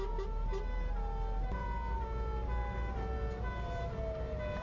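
Fire engine siren heard from inside the cab: a wail falling slowly in pitch, then sweeping quickly back up near the end, over a two-note siren alternating high and low. A steady low rumble from the moving truck runs underneath.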